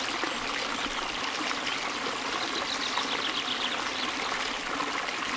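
Steady running-water ambience, an even hiss like a flowing stream, with no other clear event.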